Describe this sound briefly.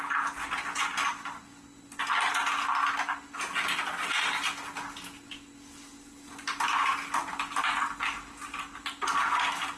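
Walnuts in their shells clattering against one another as handfuls are scooped from a wicker basket and dropped and pressed in among potted heather, in a dozen or so short rattling bursts.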